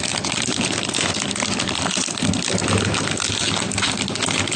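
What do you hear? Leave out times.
Chocolate packaging of a Cadbury Dairy Milk Silk Heart Blush bar crinkling as hands open its gift box and handle the bar's wrapper: irregular crackles and sharp clicks that come in louder spells.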